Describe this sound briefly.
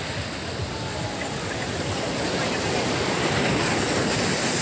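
Sea surf washing onto a sandy beach.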